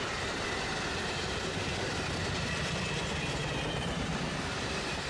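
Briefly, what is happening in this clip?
Freight train hauled by two HLD77 diesel locomotives passing with a rake of empty flat wagons.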